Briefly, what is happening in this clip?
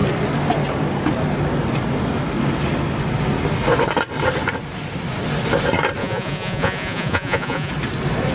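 Pad thai rice noodles sizzling and frying in a wok over a gas burner as they are stir-fried, with the metal tongs clicking and scraping against the pan.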